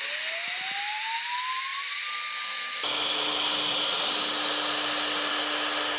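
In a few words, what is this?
CNC router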